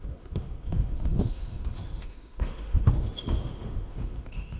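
Futsal match heard from a chest-mounted action camera on a running player: heavy thuds of his footsteps, and of the ball on the hard sports-hall floor, with several short, sharp shoe squeaks.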